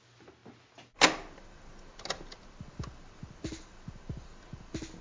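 A loud, throbbing low beat starts suddenly about a second in after a near-quiet moment and carries on steadily, with many short deep thuds in a regular pulse.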